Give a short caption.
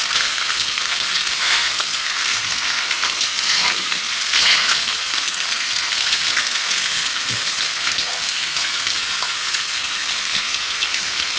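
Steady crackling hiss with scattered small clicks in a police dashcam's audio track.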